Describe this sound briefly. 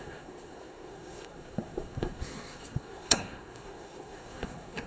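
Scattered clicks and knocks of metal parts being handled.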